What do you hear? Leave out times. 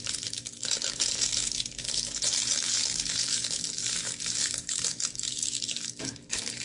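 Clear plastic packaging crinkling and crackling irregularly as it is handled and unwrapped by hand.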